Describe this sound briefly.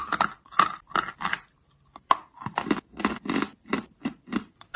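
Chalk being bitten and chewed close to the microphone.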